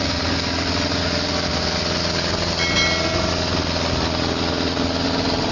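Diesel engines of large farm tractors and a forage harvester running steadily under load, a continuous even drone.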